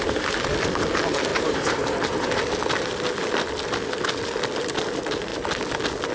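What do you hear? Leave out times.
Runners' footsteps on a dirt road: light, irregular footfalls from several runners at once, over a steady rushing background noise.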